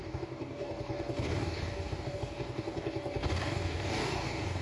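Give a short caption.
Suzuki Gixxer 150's air-cooled single-cylinder engine idling evenly with a newly replaced cam chain.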